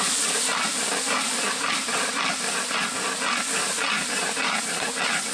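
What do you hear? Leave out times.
Oil sizzling in a large wok as chopped aromatics fry.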